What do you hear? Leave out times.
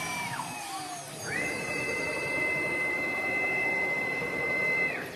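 CNC router spindle and its dust extraction running while the router cuts acrylic, a steady whine over loud suction noise.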